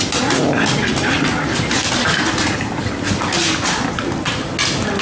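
Two dogs play-fighting, one of them a puppy: short dog vocal noises mixed with scuffling and many sharp, scratchy clicks, as of claws on a wooden floor.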